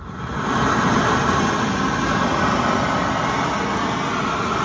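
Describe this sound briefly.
Propane torch nozzle (Sear Pro S.A.F.E. flamethrower) on a small propane tank, burning.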